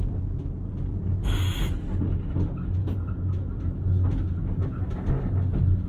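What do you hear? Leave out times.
Oigawa Railway Ikawa Line passenger coach, pushed by a diesel locomotive, running along the track: a steady low rumble with scattered clicks from the wheels and rails.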